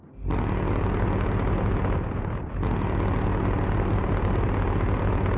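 Loud, low train horn sounding in two long blasts. The first starts suddenly about half a second in, there is a brief break just before three seconds, and the second holds steady to the end.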